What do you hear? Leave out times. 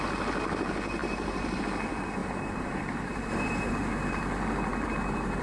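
Helicopter landing, its rotor beating and turbine running with a steady high whine as it settles onto snow in its own downwash.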